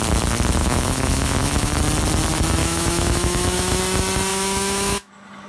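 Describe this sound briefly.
Compressed-air blow gun blasting a fidget spinner held in a jig, spinning it up: a loud hiss of air with a whine from the spinning spinner that climbs in pitch.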